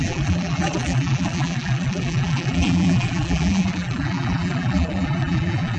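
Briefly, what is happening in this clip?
A vehicle engine running and rising and falling in pitch in several swells.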